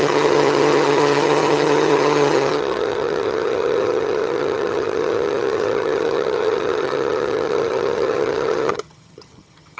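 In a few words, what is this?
milling machine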